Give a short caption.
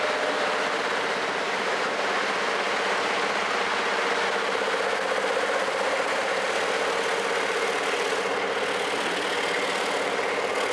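MAN TGS race truck's diesel engine idling steadily, without revving.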